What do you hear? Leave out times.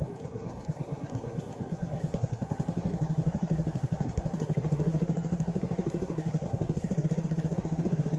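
Engine of a motorized outrigger fishing boat running steadily under way, heard from aboard, with a rapid even firing pulse.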